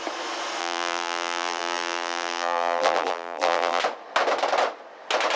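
A steady rush of wind and sea, then from about halfway in, four short bursts of rapid automatic gunfire from a naval patrol boat's machine gun.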